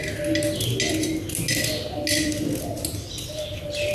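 Small kitchen knife slicing almonds over a stainless-steel plate: about five sharp, irregular clicks as the blade cuts through the nuts and the slivers drop onto the plate.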